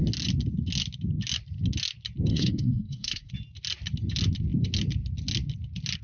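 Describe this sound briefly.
Ratchet-type chain load binder being cranked to tighten a securement chain.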